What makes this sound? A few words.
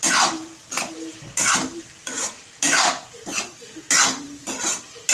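spatula stirring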